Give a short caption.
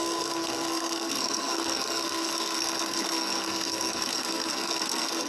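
Ventura-Mix electric dental amalgamator shaking a predosed amalgam capsule at high speed to mix the mercury and alloy into amalgam: a steady mechanical whir.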